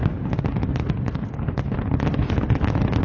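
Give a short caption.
Large fireworks display: a dense, continuous barrage of bangs and crackling, heavy in deep booms.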